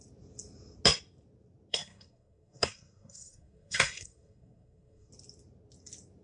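Metal utensil stirring a stiff mix of cream cheese and mashed raspberries in a ceramic bowl: four sharp clinks of metal against the bowl, irregular and roughly a second apart, with faint soft scraping and squishing between them.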